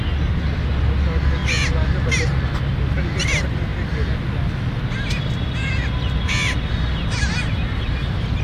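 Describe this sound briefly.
Crows cawing several times at irregular intervals, with fainter bird chirps in between, over a steady low rumble.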